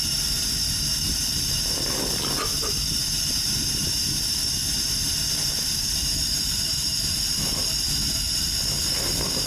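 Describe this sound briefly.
Portable butane gas stove burner hissing steadily.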